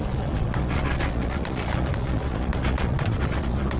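Writing on a lecture board: a string of short, light taps and strokes, about ten in four seconds, over a steady low hum.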